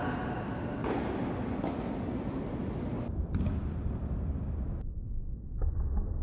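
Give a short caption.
Tennis rally on a hard court.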